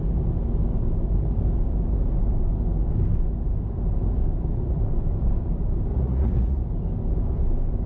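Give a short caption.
Car driving at steady speed, heard inside the cabin.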